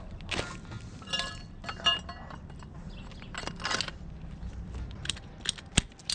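Metal tools and pipe fittings being handled: a string of clinks and knocks, some ringing briefly, with one sharp click about six seconds in the loudest.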